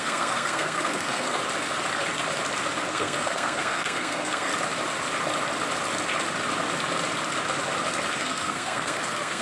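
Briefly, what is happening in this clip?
Steady rain falling on a flooded paved surface, drops splashing into the shallow standing water, with water trickling down a wall.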